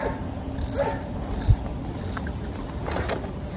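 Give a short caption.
Fishing reel being worked.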